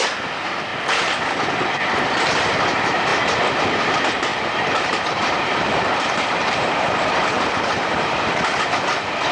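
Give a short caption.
Passenger train running along the track, wheels clicking over the rail joints.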